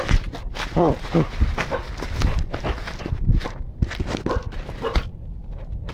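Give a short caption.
Dog barking at intervals over running footsteps and leaves and branches brushing past a handheld phone as it moves through undergrowth, with rumbling handling noise.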